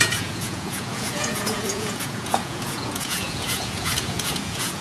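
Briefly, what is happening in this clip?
Julienne peeler scraping down a peeled green mango in quick repeated strokes, shreds falling into a stainless steel bowl, with a few sharper clicks.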